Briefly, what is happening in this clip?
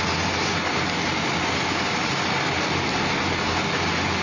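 Electric belt grinder running steadily with a low hum, as steel scissor blades are pressed against the moving abrasive belt and ground.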